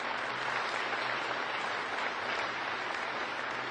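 A large crowd applauding steadily, easing off slightly near the end.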